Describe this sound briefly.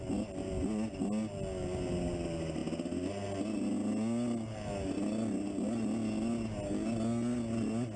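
Suzuki RM85 two-stroke 85cc dirt bike engine being ridden, its note rising and falling repeatedly as the throttle opens and closes, with steadier spells in between.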